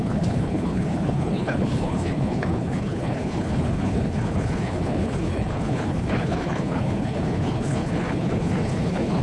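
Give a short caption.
MBTA Red Line subway train running on the rails, heard from inside the car as a steady loud rumble of wheels and motors.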